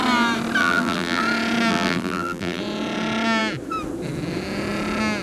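Chinstrap penguins calling: several overlapping harsh, rapidly pulsing calls, some held for a second or two on a steady low note.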